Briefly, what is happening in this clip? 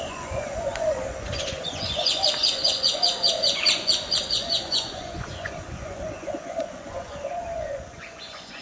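Chickens clucking and a rooster crowing.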